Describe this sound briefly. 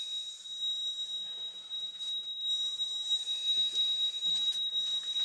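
A steady, high whistle, the low-pressure warning whistle of a compressed-air breathing apparatus, signalling that the cylinder is running low.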